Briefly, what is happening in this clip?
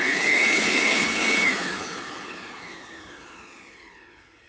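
Total 400 W electric aspirator blower switched on and off in about eight short bursts. Each time, its motor whine rises as it spins up and sinks as it is released.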